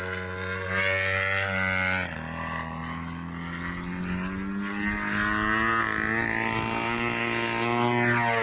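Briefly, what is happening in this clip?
GP178 gas engine and 31x12 carbon-fibre propeller of a 116-inch Extra NG RC aerobatic plane in flight. The engine note rises and falls with throttle and with the plane's passes.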